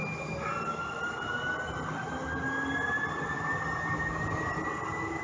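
Whine of a Siemens S200 light rail car's electric traction drive under a steady running rumble. The whine drops abruptly in pitch just under half a second in, then climbs slowly and steadily as the train gathers speed.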